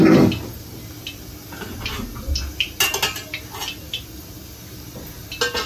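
Steel kitchen utensils clattering as pots, bowls and dishes are handled: a loud dull knock at the start, then scattered metallic clinks, with a cluster about three seconds in and another near the end.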